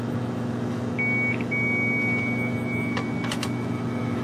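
300-baud Bell 103 modem handshake over a phone line. The answering modem's steady high carrier tone starts about a second in, drops out briefly, then holds. Near the end a fainter, lower originate tone from the Tandy DCM-6 joins it as the two modems connect. A few light clicks come a little after three seconds.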